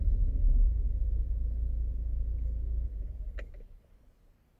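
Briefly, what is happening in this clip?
Low rumble of a Porsche's engine and tyres heard from inside the cabin.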